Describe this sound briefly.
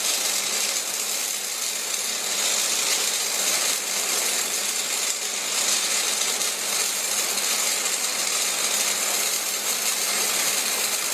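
CO2-shielded solid-wire MIG welding arc crackling and spattering without a break.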